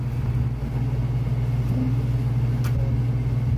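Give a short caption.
Baby's high-pitched vocalization.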